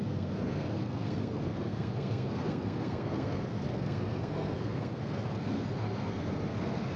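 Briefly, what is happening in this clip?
Explosion of an underwater demolition charge blasting a reef, sending up a huge column of water: a loud, low, steady rumble that goes on without a break.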